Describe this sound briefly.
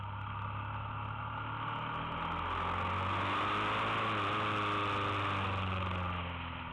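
Motorcycle engine running steadily at road speed, heard from the bike with wind and road noise.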